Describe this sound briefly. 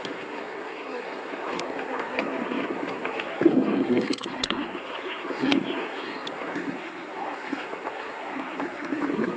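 Outdoor show-jumping arena ambience during a horse's round: a steady murmur of distant voices and some wind on the microphone, broken by scattered sharp clicks.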